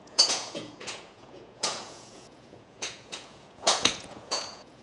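Golf irons striking range balls: a string of sharp cracks, the loudest about half a second in.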